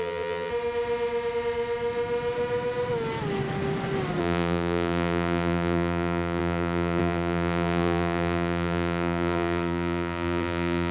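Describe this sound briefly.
Electric motor and propeller of a Firebird Stratos RC plane whining, heard from on board.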